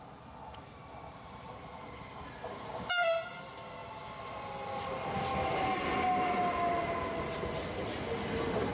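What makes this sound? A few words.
train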